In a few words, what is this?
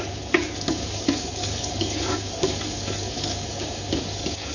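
frying food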